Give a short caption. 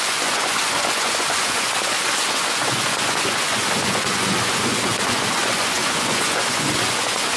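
Steady rain falling, an even patter.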